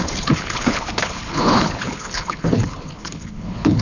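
Water splashing and dripping as a netted tarpon is drawn up in a landing net alongside a small aluminium boat, with a few sharp knocks.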